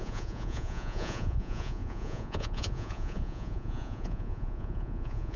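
Steady low rumble inside a car's cabin, with rustling as the phone is handled against clothing and one sharp click about two and a half seconds in.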